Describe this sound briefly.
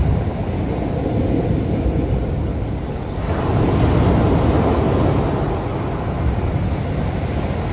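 Sea waves at high tide breaking on a cobble beach and washing up over the rounded stones.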